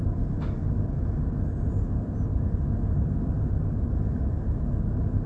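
Steady low rumble of background machinery, with a faint click about half a second in.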